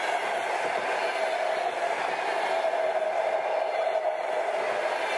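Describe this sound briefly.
Passenger coaches of a long-distance train rolling past at speed close by: a loud, steady rolling noise of steel wheels on rail, with a steady ringing tone running through it.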